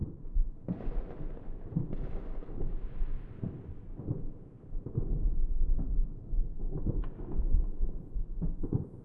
Firework background
New year fireworks
explosion, firework, new-year